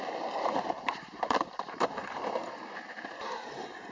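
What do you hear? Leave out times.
Skateboard wheels rolling over rough concrete, broken by several sharp clacks of the board popping and landing.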